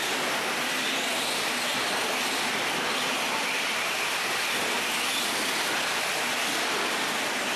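Several electric 1/10 short course RC trucks racing on a dirt track: a steady hiss of motors, gears and tyres, with faint whines rising and falling as the drivers work the throttle.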